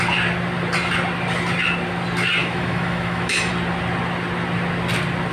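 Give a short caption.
Rice being washed by hand in an aluminium pot of water.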